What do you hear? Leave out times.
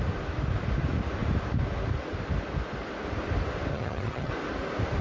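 Wind buffeting an outdoor microphone: a gusty, rumbling noise that rises and falls throughout.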